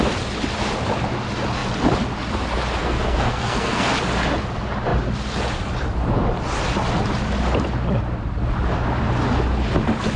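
A panga's outboard motor running steadily with a low hum while under way, under gusts of wind on the microphone and water rushing and splashing past the hull.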